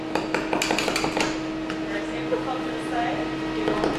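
Metal spatulas chopping and scraping ice cream and mix-ins on a frozen stone slab: a quick run of sharp clacks in the first second and a half, then scattered ones. A steady hum runs underneath.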